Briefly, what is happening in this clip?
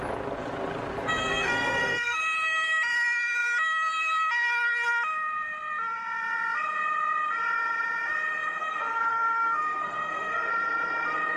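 German two-tone emergency sirens on ambulances and rescue vans driving past on an emergency run, mixed with engine and tyre noise.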